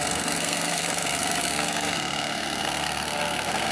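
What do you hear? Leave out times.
RC model aircraft engine running steadily on the ground.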